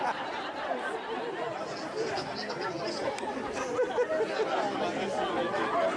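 Crowd chatter: many voices talking over one another, with no single clear speaker.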